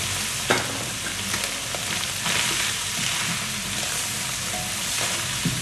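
Shredded chicken fillet frying in hot oil with spices, a steady sizzle, with scattered clicks and scrapes of a utensil stirring it in the pan and a low bump near the end.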